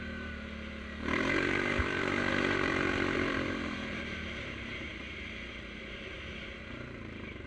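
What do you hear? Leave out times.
Yamaha Grizzly 700 ATV's single-cylinder four-stroke engine through an HMF aftermarket exhaust, under way.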